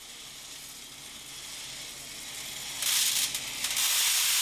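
Lead shot poured into a glass beaker and spilling over into a pan: a faint hiss at first, then from about three seconds in a loud, dense hiss of pellets that falters briefly and then runs steady.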